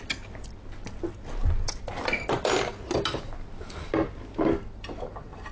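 Clinks and knocks of a serrated steel kitchen knife against tableware as it is picked up, then the knife cutting into a whole starfruit: a run of short, sharp clicks with no steady sound between them.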